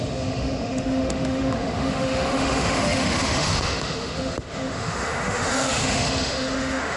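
Cars passing on a rain-soaked highway, tyres hissing on the wet road, over a low rumble of wind on the microphone; the hiss swells twice as vehicles go by.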